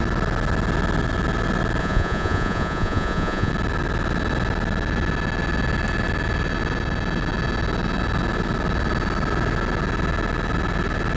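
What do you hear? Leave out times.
Tour helicopter in steady cruise flight, heard from inside the cabin: a constant engine and rotor drone with steady high-pitched turbine whine tones over it.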